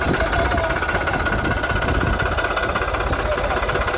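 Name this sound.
tractor engine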